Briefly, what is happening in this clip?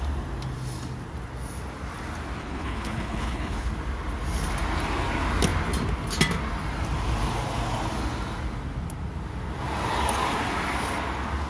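Road traffic passing by in the background: a steady low rumble with several cars swelling and fading one after another.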